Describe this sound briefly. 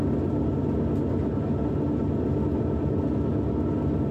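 Passenger hydrofoil's engines running steadily underway, heard on board: a loud, even drone with several steady tones over a low rumble.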